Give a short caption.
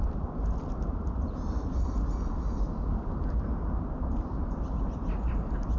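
Footsteps on a woodland path over a steady low rumble.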